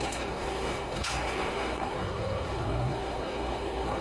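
Handling sounds from a cable and connector being worked by hand on a workbench, over a faint steady hiss: one sharp click a little over a second in, a few softer taps, and a brief faint low hum near the middle.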